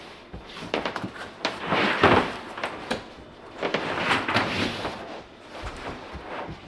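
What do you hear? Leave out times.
Ditra XL plastic tile underlayment membrane being unrolled and pressed down by hand onto fresh thinset: irregular rustling and rubbing that comes in several swells.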